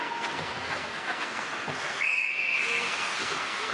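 A referee's whistle blows one steady, high blast a little after two seconds in, lasting about a second, over the noise of the arena. Before that, a lower steady tone fades out about a second in.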